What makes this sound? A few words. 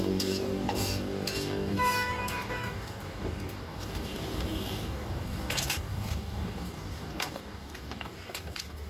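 spatula on griddle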